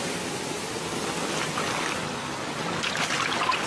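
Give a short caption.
Spotted hyena wallowing in a muddy water hole.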